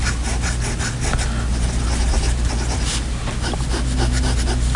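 Steel medium nib of a Waterman Hemisphere fountain pen scratching softly across paper in a run of quick strokes as it draws loops and lines.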